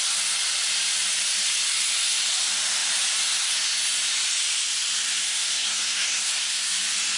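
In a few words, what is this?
steam locomotive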